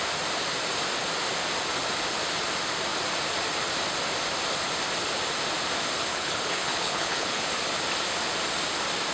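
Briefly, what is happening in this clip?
Small two-tier waterfall pouring over stone steps and splashing into a foaming pool below: a steady, unbroken rush of water.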